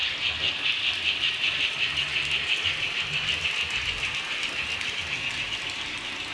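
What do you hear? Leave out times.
TT-scale model trains running on a layout, a model steam locomotive among them.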